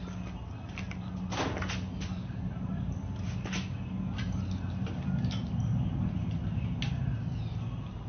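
Hands working a truck's tail-light wiring harness and plastic trailer plug: scattered clicks and rustles of wires and plastic, the loudest click about one and a half seconds in, over a steady low hum.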